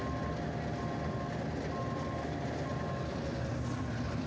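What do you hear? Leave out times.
Compact loader engine running steadily at working speed.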